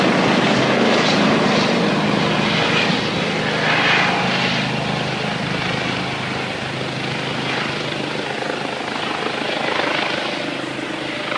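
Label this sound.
helicopter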